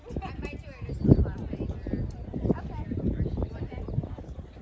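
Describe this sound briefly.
A horse cantering on sand arena footing, its hoofbeats a run of dull thuds.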